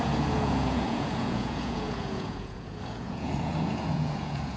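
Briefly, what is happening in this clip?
Toyota Hilux and Land Rover Defender pulling against each other under load: engines revving.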